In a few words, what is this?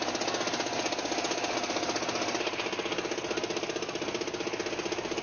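boat engine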